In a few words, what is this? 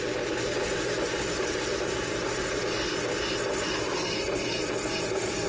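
potter's wheel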